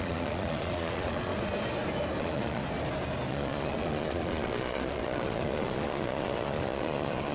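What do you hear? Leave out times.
A diesel freight train passing.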